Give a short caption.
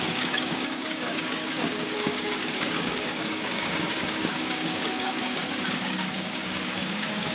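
Hailstorm: a dense, steady hiss of hail and rain beating on terracotta tile roofs, with many small sharp ticks of hailstones striking.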